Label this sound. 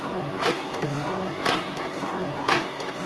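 forming machine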